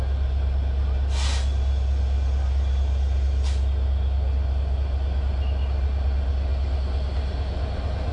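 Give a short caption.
EMD GT42 diesel-electric locomotive drawing a passenger train out of the station toward the listener, its engine a steady low rumble.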